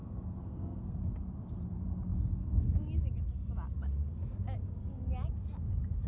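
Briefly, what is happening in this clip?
Steady low rumble of engine and road noise inside a car's cabin.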